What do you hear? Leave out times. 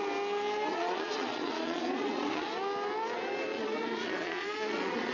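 Several kartcross buggies racing on a dirt track, their high-revving motorcycle engines rising and falling in pitch as they accelerate, shift and brake into corners.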